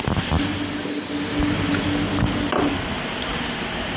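Plastic fog lamp housing and bulb being handled, giving a few sharp clicks and knocks, the loudest about two-thirds of the way through, over a steady low hum.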